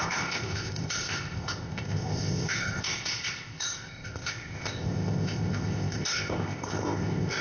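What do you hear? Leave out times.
Metal spatulas clicking and scraping on a hot teppanyaki griddle as egg and rice fry and sizzle.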